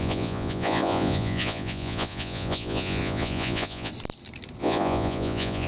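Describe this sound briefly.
Aerosol spray paint cans hissing in short bursts over paper stencils, with many sharp clicks and rustles as cans and stencil pieces are handled.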